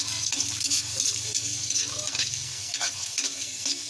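Minced garlic sizzling in hot oil in a wok, with a metal spoon scraping and clicking against the pan as it is stirred. A low steady hum runs underneath and drops away about three seconds in.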